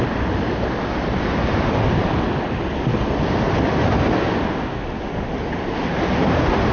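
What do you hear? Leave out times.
Small waves washing up onto a sandy shore.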